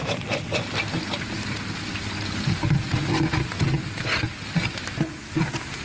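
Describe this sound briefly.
Garlic, ginger and green chillies sizzling in hot coconut oil as they are stirred.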